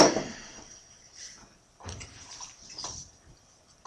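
Crown cap of a beer bottle levered off with a cigarette lighter: one sharp pop about a quarter second in, dying away over most of a second. Quieter handling noises follow around two and three seconds in.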